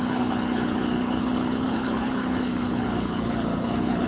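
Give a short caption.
ATV engine running while riding.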